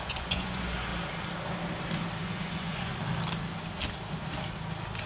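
Fillet knife working through a walleye on cardboard: a few faint clicks and scrapes scattered over a steady low hum.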